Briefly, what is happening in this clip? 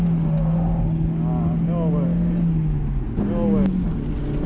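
Mazda MX-5 NC's four-cylinder engine running hard, its note stepping up and down, with tyres squealing at intervals as the car slides through corners.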